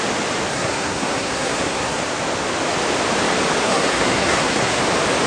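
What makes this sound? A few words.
river rapids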